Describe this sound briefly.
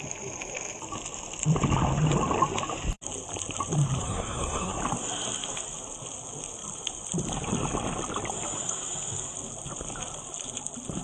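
A scuba diver breathing through a regulator, heard underwater.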